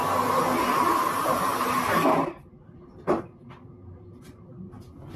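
Aerosol spray can hissing in one continuous spray at the window, cutting off abruptly about two and a half seconds in. A single sharp knock follows about a second later, then a few faint ticks.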